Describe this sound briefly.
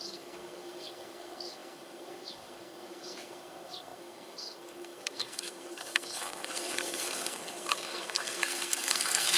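Spring garden ambience.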